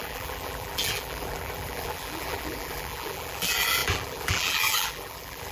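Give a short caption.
Spinach sizzling steadily in a stainless steel frying pan while it is stirred with a slotted turner.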